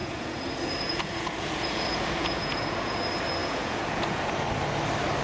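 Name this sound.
traffic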